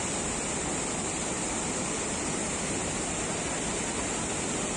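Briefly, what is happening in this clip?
Large waterfall and the rocky river rapids below it rushing steadily, an even, unbroken noise of falling and churning water.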